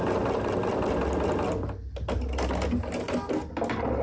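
Bernina B 770 sewing machine stitching a seam in a rapid, even run, then stopping about halfway through, followed by a few scattered clicks.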